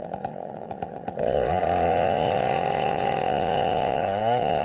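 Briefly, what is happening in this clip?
Chainsaw mounted in an Alaskan mill, revved up and down repeatedly with stretches of lower running in between.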